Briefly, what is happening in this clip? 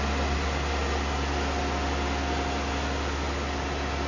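Tormach CNC mill running steadily, its spindle turning a coated ball end mill that takes a light finishing cut along the edge of an aluminium part, giving a steady hum and whine. Under it is an even hiss from the spray nozzles aimed at the cutter.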